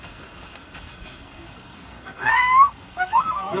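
Puppy crying in distress while stuck in a hole in a concrete wall: one loud, high cry about two and a half seconds in, then several shorter cries near the end.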